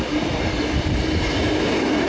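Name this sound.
steam train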